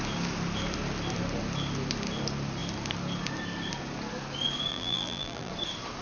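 Egg-and-milk-soaked bread frying in ghee on a nonstick pan: a soft sizzle with scattered pops and crackles.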